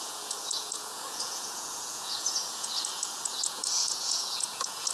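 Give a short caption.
Small songbirds chirping.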